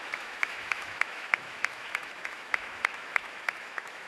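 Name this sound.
applause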